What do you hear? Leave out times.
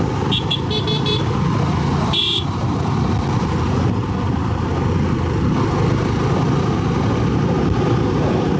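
Steady road and wind noise from a Honda SP125 motorcycle riding in highway traffic, with brief vehicle horn toots sounding several times.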